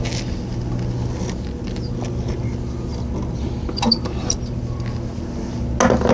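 Clamps being released and taken off a wooden board on a workbench: a few light clicks about three and a half seconds in, then a quick run of sharp, loud metal-and-wood knocks near the end as the clamp comes away.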